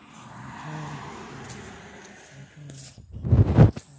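Outdoor background noise that swells and eases over a couple of seconds. Near the end comes a short, loud, low rumble on the phone's microphone, which cuts off abruptly.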